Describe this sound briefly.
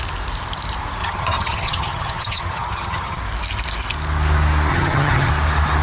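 Water from a watering-can spout pouring onto compost in a pot, with a crackly patter.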